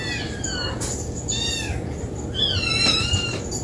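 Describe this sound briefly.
Kittens mewing: a string of short, high, falling mews.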